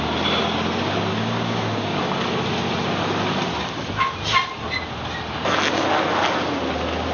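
Flatbed tow truck's engine running under load as it works along a muddy, rutted track; its note rises and falls, eases off briefly, then picks up again near the end. Two short, high beeps sound about halfway through.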